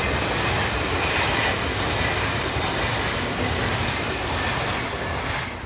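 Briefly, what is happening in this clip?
Electric locomotive-hauled SBB passenger train passing.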